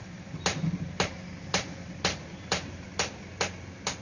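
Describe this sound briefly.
Hand hammer striking red-hot iron on a small steel anvil, forging a chisel.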